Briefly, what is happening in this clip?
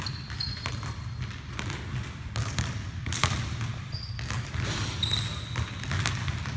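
Basketball bouncing repeatedly on a hardwood gym floor as it is dribbled and shot, with short high sneaker squeaks here and there over a steady low rumble.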